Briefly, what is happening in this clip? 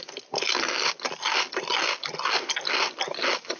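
Close-miked chewing of raw seafood: a dense, steady run of quick mouth clicks and smacks.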